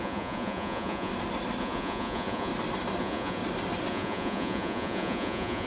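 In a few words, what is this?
freight train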